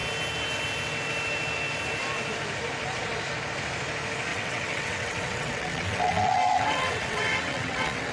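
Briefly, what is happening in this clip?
Tractor-trailer engine idling.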